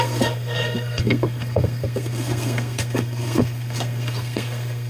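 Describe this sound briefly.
Makeup storage containers and palettes being handled: scattered small clicks and a few short stretches of rubbing and scraping, over a steady low hum.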